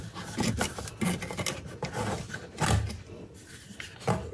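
Lid of a Tefal stovetop pressure cooker being unlocked and turned open: metal scraping and rubbing, with two sharp clicks, about three and four seconds in.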